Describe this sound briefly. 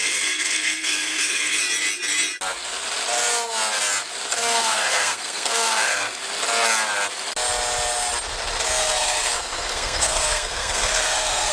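Angle grinder with a sanding disc grinding a leaf-spring steel axe head, its motor whine dipping and recovering in pitch again and again as it is pressed into the steel.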